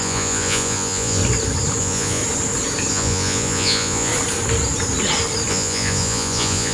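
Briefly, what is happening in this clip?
A steady high insect buzz from the forest, over white-lipped peccaries rooting in dry leaf litter close by: rustling and scattered soft knocks.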